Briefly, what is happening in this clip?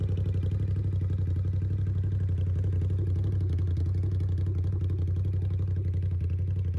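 Ducati SuperSport's 937 cc L-twin idling steadily through an aftermarket Austin Racing exhaust, just after being started.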